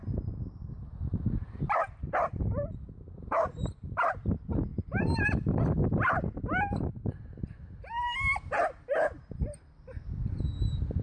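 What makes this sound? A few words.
dog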